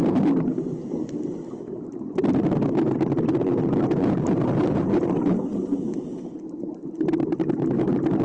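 Scuba diver breathing through a regulator: long spells of loud, crackling exhaled bubbles, broken twice by a quieter inhalation in which the demand valve gives a thin high hiss. The pattern repeats about every four to five seconds.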